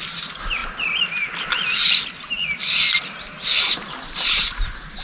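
Small birds chirping and singing faintly. Along with them come short swishes about once a second, fly line being stripped back by hand to work a lure.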